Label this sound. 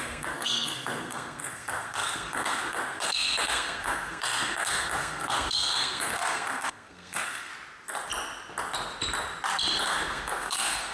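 table tennis ball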